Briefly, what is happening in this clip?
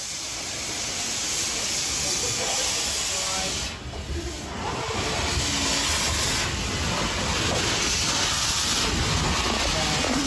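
Steam hissing from the open cylinder drain cocks of Talyllyn Railway No. 4 Edward Thomas, a Kerr Stuart 'Tattoo' class 0-4-2 saddle-tank locomotive, as it moves slowly past. The hiss grows louder and comes in surges.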